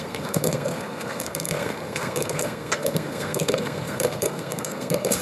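Ratcheting torque wrench clicking in short runs of light ticks as the crankcase side-cover bolts are tightened down.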